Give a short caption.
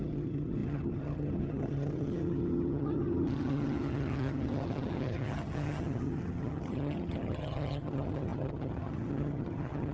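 Dirt bike engine running and revving, its pitch rising and falling again and again.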